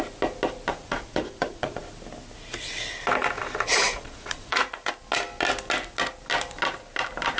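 Plastic Littlest Pet Shop figurines hopped across a tabletop by hand: a quick series of light taps, several a second, like footsteps, with a short pause about two seconds in.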